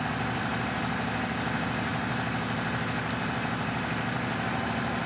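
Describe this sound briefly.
A backhoe's engine running steadily while the machine is worked.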